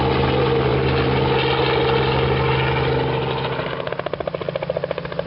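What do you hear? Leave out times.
Robinson R44 helicopter flying past and climbing away: a steady drone of engine and rotor.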